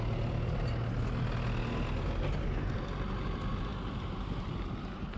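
A utility vehicle driving along a dirt track, its engine running and growing gradually fainter as it moves away.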